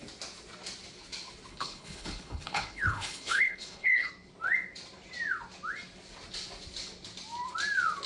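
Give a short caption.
Cane Corso puppy whining: two runs of quick, high whines that rise and fall, amid scattered clicks and rustles.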